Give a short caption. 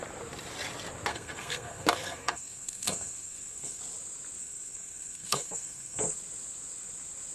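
Crickets and other insects chirring in a steady high-pitched drone, with a knife chopping vegetables on a cutting board in runs of quick strokes.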